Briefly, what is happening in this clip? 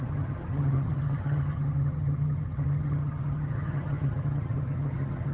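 Low, steady hum of vehicle engines in street traffic.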